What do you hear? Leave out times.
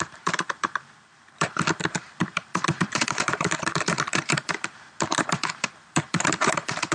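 Fast typing on a computer keyboard.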